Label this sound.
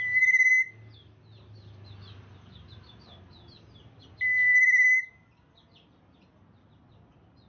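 oriole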